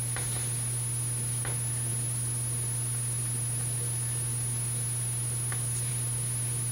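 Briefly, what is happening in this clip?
Steady low machine-like hum.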